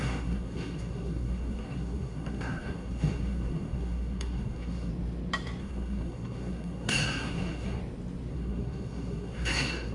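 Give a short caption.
A metal spoon clinking and scraping against small metal and ceramic bowls while eating.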